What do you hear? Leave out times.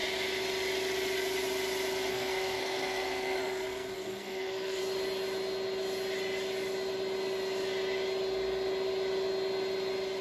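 Electric pressure washer running steadily, its motor and pump humming under the hiss of a foam cannon spraying foam.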